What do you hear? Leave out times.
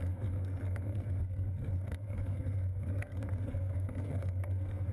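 Steady, loud low drone of a bicycle ride picked up by a seat-post-mounted GoPro Hero 2: wind on the camera and road vibration through the mount, unbroken throughout.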